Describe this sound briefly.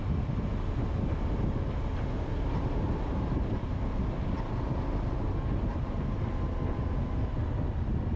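Motorcycle being ridden steadily along a road: a loud, constant rush of wind and road rumble on the bike-mounted microphone, with the engine underneath.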